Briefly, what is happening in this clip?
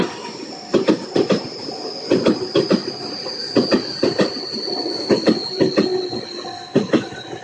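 A Tobu Noda Line electric train passes close by, its wheels clacking over the rail joints under a high whine that slowly falls in pitch.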